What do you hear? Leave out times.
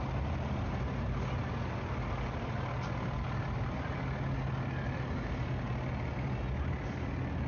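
A large truck's engine running steadily close by, a constant low engine hum over street noise.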